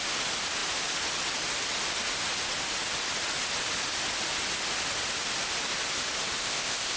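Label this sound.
static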